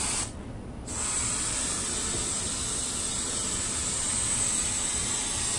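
Gravity-feed airbrush spraying paint: a short hiss of air and paint, a break of about half a second, then a long steady hiss of about four and a half seconds that cuts off sharply.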